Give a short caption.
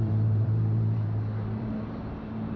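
Mini quadcopter's motors whining and rising and falling in pitch, with a few sharp knocks.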